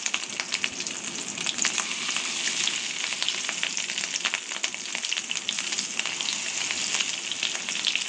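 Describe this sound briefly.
Fish roe fritters deep-frying in a pan of hot oil, sizzling with a dense crackle of small pops.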